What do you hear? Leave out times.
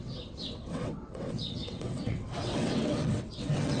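Wooden jig pieces handled on a workbench.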